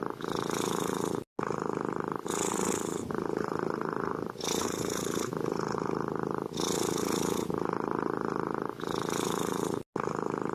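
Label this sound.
cat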